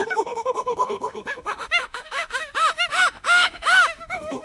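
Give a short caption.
A group of macaques calling.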